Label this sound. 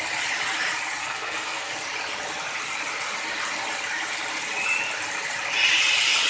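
workshop machinery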